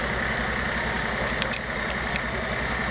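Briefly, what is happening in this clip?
A heavy engine idling steadily, a low, even throb, with a few faint clicks over it.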